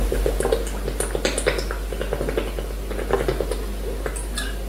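A person drinking water from a glass bottle: faint swallowing with small clicks, barely above silence.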